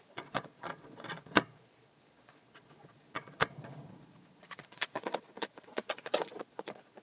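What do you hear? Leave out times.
Chrome sockets clinking and clicking as they are pulled off and pushed onto metal socket rails in a steel toolbox. The sharp taps come in clusters with short pauses between them.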